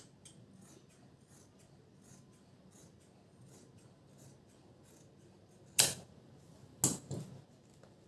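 Large tailor's scissors cutting through cambric cotton cloth, with a faint crisp snip about twice a second. Near the end come two much louder sharp sounds about a second apart.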